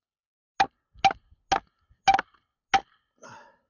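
A wooden baton striking the spine of a D2 steel tanto fixed-blade knife (Takumitak Charge) to drive it through a log and split it: five sharp knocks about half a second apart, each with a short metallic ring from the blade.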